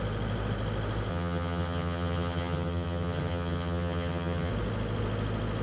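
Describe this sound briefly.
Volvo BL70 backhoe's 4-litre four-cylinder diesel engine running steadily.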